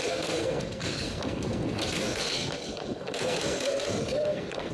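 Dull thumps and taps with bursts of rustling noise close to the microphone: footsteps and gear movement of a player moving quickly.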